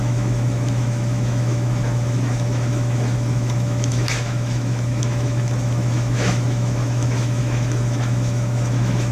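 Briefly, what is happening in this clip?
Steady low mechanical hum with a few sharp clicks now and then.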